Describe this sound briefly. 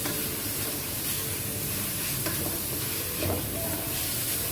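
Chicken and vegetables sizzling in a hot metal karahi while a wooden spatula stirs and scrapes them around the pan.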